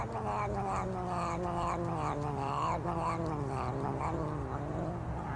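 A cat's long, low yowl: one unbroken call with a rough, pulsing edge, its pitch sinking slowly.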